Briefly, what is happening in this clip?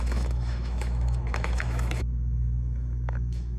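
White cardboard and paper packaging being handled and folded, a run of crinkles, rustles and small clicks.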